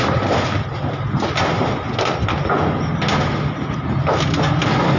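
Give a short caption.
Irregular knocks, scrapes and rattles of roofing work on the job site.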